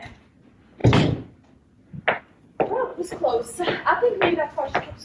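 A stage-set door swinging shut with a single thump about half a second in, followed by voices talking.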